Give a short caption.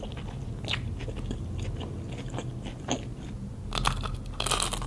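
Close-miked eating sounds: wet chewing of a burger and small bites.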